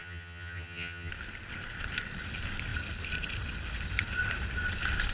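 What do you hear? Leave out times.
Mountain bike riding fast down a dirt trail, heard from a chest-mounted GoPro.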